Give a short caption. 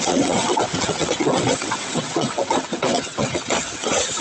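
Bricks sliding off a tipped tractor trailer and clattering onto a pile, a dense run of hard knocks in two heavy spells with a calmer stretch between, over a tractor engine running.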